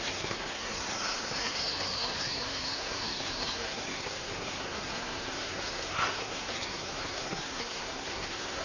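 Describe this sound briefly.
Steady rush of a waterfall, with birds calling over it.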